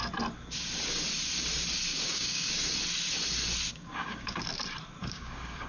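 Iwata airbrush spraying white opaque base-coat paint: a steady hiss of air starts just under a second in and cuts off about four seconds in. Small clicks and handling sounds come in the pauses on either side.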